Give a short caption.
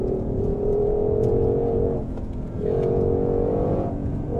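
Ford Shelby GT500's supercharged V8 heard from inside the cabin under hard acceleration.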